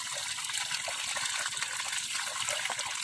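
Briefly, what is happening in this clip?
Water pouring in a steady stream through a gap in a mud bank and splashing down into a woven bamboo basket full of small fish.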